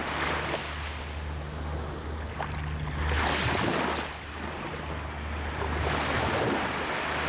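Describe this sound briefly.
Small waves breaking close at the waterline and washing up over sand and back.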